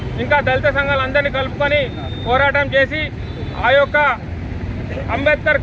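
A man speaking in Telugu in short phrases with brief pauses, over a steady low rumble of outdoor background noise.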